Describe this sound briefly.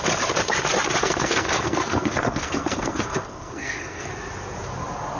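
Dry power-raked grass and thatch debris rustling and crackling as it is tipped out of a zero-turn mower's bagger bag into a plastic bin.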